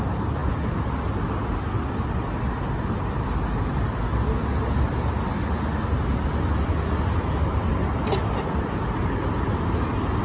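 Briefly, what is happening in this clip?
Steady city road traffic: cars running along the embankment road as a continuous low rumble, with no single vehicle standing out.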